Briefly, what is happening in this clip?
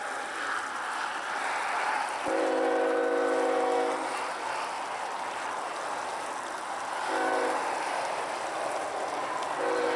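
Diesel locomotive air horn, a Nathan K5HL five-chime, sounding the grade-crossing signal as the train nears the crossing.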